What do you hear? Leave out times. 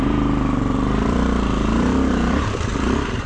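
Off-road dirt bike engines running and revving up and down again and again on a rocky climb.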